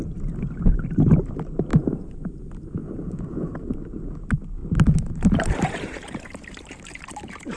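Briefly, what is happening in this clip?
Sea water splashing and sloshing, with gurgling and many irregular knocks, as a person moves through the water.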